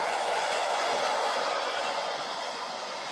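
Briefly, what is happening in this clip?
A freight train of bulk hopper wagons passing through at speed.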